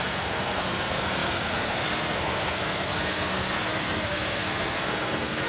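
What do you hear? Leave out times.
An engine running steadily under a constant even hiss, with no change in level.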